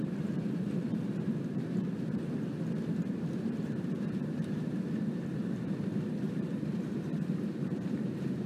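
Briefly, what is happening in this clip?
Jet airliner cabin noise in flight: a steady, deep rush of engine and airflow sound that stays even throughout.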